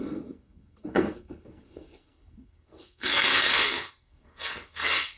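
Pressurized spray hissing at the mower's spark plug port: one burst of about a second, then two short bursts, after a sharp click.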